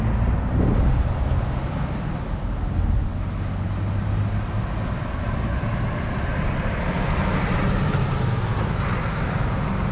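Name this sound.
road traffic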